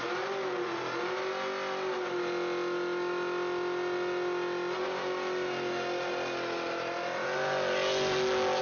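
A car engine held at high revs in one long, nearly steady note during a burnout, with a brief dip in pitch about half a second in. The hiss of spinning tyres grows louder around seven and a half seconds in.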